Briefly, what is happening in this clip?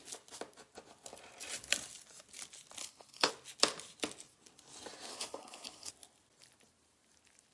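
A large knife cutting through the crisp baked crust of a cornmeal-flour spinach pie (lakror) in a metal pan.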